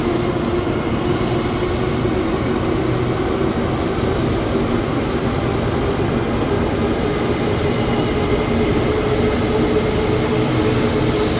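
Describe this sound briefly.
Taiwan High Speed Rail 700T train departing a station and accelerating.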